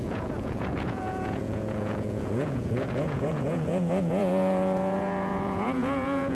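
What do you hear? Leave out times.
Motorcycle engine under way: it accelerates with rising pitch and shifts up a few times.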